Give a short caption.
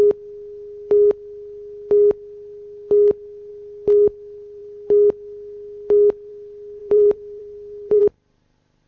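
Videotape countdown leader tone.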